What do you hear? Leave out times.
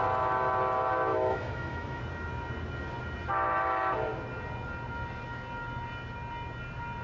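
Diesel locomotive horn sounding a chord in repeated blasts: a long one, a short one and another long one.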